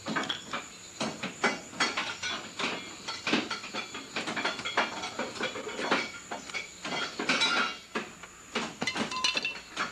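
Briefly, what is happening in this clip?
Hand tools clanking and ratcheting on metal as a car is repaired: a continual run of irregular clicks, clinks and knocks.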